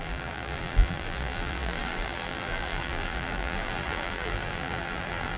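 River rapids rushing, a steady hiss of whitewater around a raft, with one brief low thump about half a second in.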